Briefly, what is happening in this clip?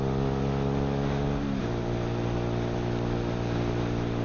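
Keeway Superlight 125cc motorcycle engine running under way. Its pitch creeps up slightly.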